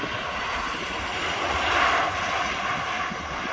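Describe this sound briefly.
Jet airliner engines running, a steady loud rush of noise with a faint higher whine.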